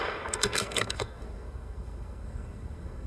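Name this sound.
rifle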